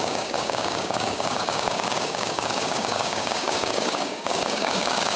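A long string of firecrackers going off in a rapid, continuous rattle of bangs as it burns along the ground. It breaks off briefly near the end, then picks up again.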